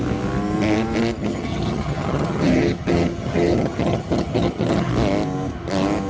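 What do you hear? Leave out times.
Honda CRF150 dirt bike's four-stroke single-cylinder engine, with another dirt bike alongside, revving hard under throttle as they are ridden on the back wheel. The engine pitch rises and falls over and over, with frequent throttle cuts and blips.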